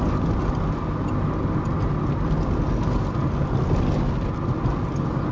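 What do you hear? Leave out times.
Steady road and engine noise of a car driving along at an even speed.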